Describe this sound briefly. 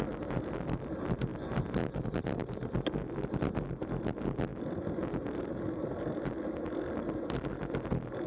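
Wind rushing over the microphone of a camera riding along on a road bicycle.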